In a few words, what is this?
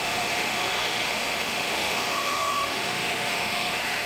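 table saw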